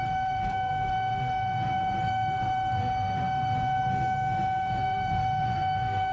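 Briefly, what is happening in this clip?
Level-crossing warning siren sounding one loud, shrill, unbroken tone, warning of an approaching train while the barrier is down. Beneath it is the low rumble of waiting motorcycle and car traffic.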